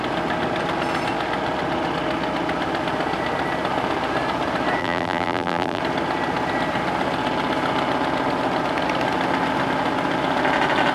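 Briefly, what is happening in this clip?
A river passenger ferry's engine running steadily, heard from on board a moving vessel.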